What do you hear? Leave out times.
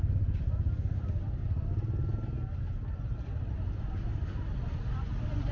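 Busy street-market ambience.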